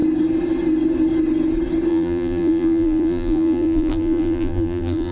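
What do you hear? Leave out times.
A small boat's outboard motor running steadily at one pitch.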